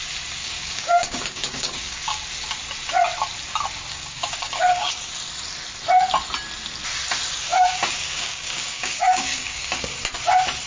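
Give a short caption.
Garlic, onion and diced potatoes sizzling in a steel wok.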